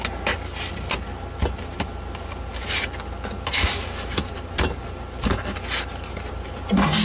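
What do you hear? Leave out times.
Tarot cards being laid down and slid about on a cloth-covered table: scattered soft taps and clicks with a few brushing swishes.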